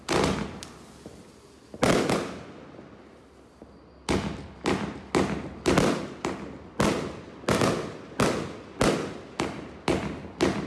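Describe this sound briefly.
Brothers 'Entertainer' multi-shot firework firing shot after shot, each a sharp bang that dies away quickly.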